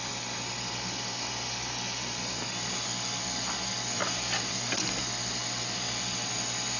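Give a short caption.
Scattered clicks and knocks of a phone logic board being set into metal board clamps and the holder arms adjusted, over a steady hiss and low hum.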